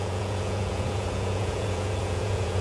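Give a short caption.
Portable band sawmill running steadily as its saw head cuts along a squared log, taking off the bark-covered top slab: an even engine drone with a low hum that holds level throughout.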